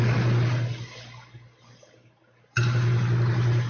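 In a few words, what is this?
microphone handling noise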